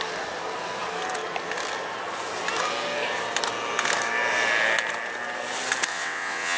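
Slalom skis scraping and carving on hard, icy snow as racers pass close by, with scattered sharp knocks as the hinged slalom gate poles are struck.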